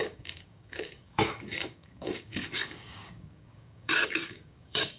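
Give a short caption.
Metal spoon clinking and scraping against a stainless steel bowl as it stirs wet canned cat food.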